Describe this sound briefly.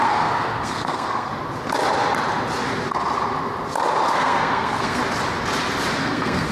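Tennis rally.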